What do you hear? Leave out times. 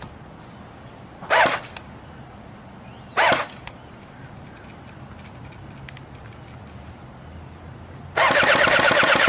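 JG MK36 electric airsoft rifle firing.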